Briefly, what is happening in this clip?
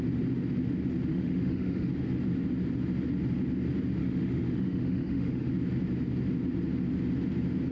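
Cabin noise of a Boeing 787-8 taxiing: a steady low drone from its GEnx-1B engines at taxi thrust, with no change in level.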